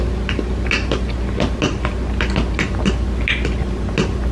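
Eating sounds: about a dozen irregular, sharp clicks, the sharpest about three and a half seconds in.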